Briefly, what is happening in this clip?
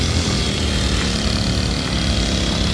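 Motorised grass cutter's small engine running steadily with a low hum.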